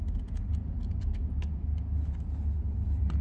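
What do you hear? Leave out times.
Pages of a small paperback book flicked rapidly past the thumb, making a quick run of soft ticks.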